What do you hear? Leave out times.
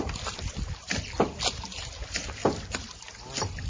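Irregular knocks and clicks in a small rowboat as a fishing net is hauled in, over a low rumble of wind on the microphone.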